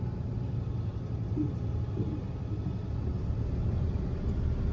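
Semi truck driving on a snowy road, heard from inside the cab: a steady low rumble of engine and road noise.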